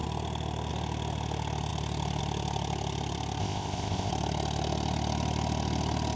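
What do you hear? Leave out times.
Farmtrac 60 Supermaxx 55 hp diesel tractor engine running steadily under load, pulling an 11-tine cultivator through the soil in first gear high range. The steady engine sound grows slightly louder as the tractor comes closer.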